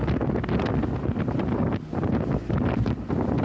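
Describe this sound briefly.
Outboard motor driving a small open fishing boat through surf.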